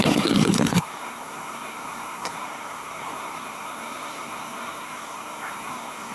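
Loud rustling and handling noise from the plastic bags wrapped around the recording iPad, cut off abruptly about half a second in. The rest is near silence, a faint hiss with a couple of soft ticks.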